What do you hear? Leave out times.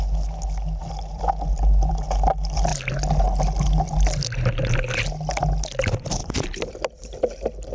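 Wind rumbling hard on the microphone of a small Sabot sailing dinghy in choppy water, with water slapping and splashing against the hull and spray coming aboard.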